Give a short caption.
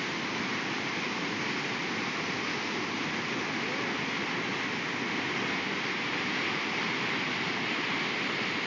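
The Charles River in flood pouring over a low dam: a steady, unbroken rush of whitewater, swollen after days of heavy rain.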